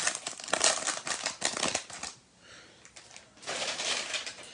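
Foil wrapper of a football trading-card pack crinkling as it is torn open and pulled apart by hand. The crackling fills the first two seconds, stops briefly, and comes again for about a second near the end.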